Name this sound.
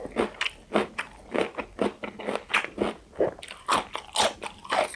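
chewing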